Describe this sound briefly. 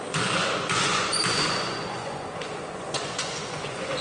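A basketball game in a large hall: the ball bounces on the court in a series of sharp knocks.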